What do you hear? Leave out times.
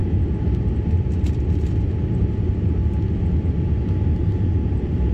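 Steady loud cabin noise of a jet airliner in flight with its wing flaps extended: a deep, even rush of engines and airflow heard from inside the cabin, with a faint steady high hum running through it.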